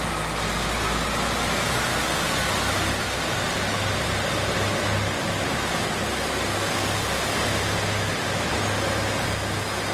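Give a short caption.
JR Hokkaido KiHa 283 series diesel tilting express train pulling away and rolling past at low speed: diesel engines running with a low rumble, with wheel and rail noise and a thin whine on top.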